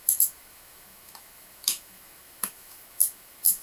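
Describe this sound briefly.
A computer mouse's left button clicking.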